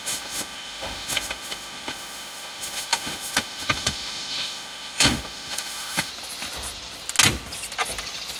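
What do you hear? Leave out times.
Plastic interior trim being pried: scattered clicks, creaks and scrapes as a plastic pry tool works the dome light panel of a 2017 Toyota Innova loose from its clips.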